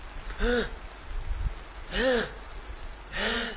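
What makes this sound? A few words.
voice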